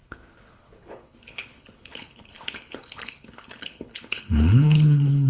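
A man chewing a bite of cheese, with faint scattered mouth clicks. Then comes a long hummed "mmm" of approval near the end, rising a little and then held on one steady pitch for about a second and a half.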